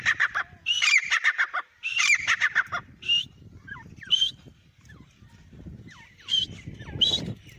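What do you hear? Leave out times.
Grey francolin calling.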